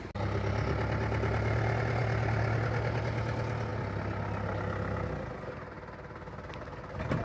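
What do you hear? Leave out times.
Old dump truck engine running under load while the tipper bed is raised.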